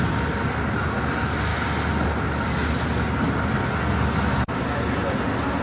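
Steady rumble and running noise of a passenger train moving on the track, heard from on board. The sound cuts out for an instant near the end.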